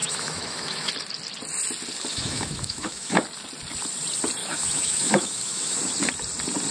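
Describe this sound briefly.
Pressurised water spraying with a hiss from a leaking threaded fitting on a PVC pipe tank as it is tightened with a pipe wrench.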